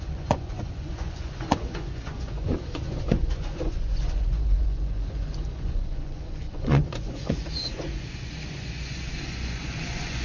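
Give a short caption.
Inside a car's cabin in rain: a steady low rumble of engine and wet road.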